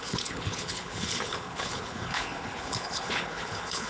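Sheets of paper rustling as they are handled and turned over on a desk: an irregular series of short crackles, the sharpest one a little past halfway.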